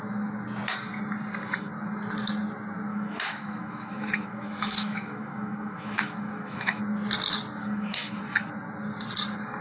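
Hard plastic model-rocket booster parts clicking and tapping as they are pulled apart and set down on a cutting mat: a dozen or so sharp, irregular clicks over a low steady hum.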